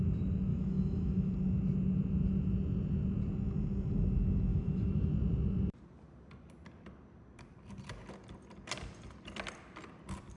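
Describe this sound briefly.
Car cabin noise while driving: a steady low rumble of road and engine with a low hum.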